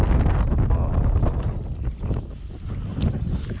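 Wind buffeting the microphone, a heavy low rumble that is strongest for the first two seconds and then eases. A few short, sharp sounds come through it.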